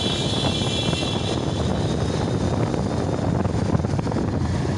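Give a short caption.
Wind buffeting the microphone on a moving motorcycle, over engine and road noise.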